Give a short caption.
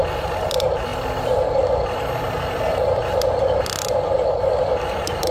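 Huina RC excavator's small electric gear motors whining steadily as the boom, arm and bucket move, with a few short clatters now and then.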